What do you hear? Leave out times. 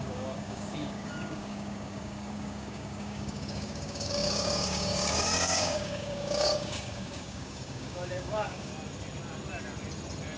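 Steady low hum of vehicle engines running in slow, queued traffic.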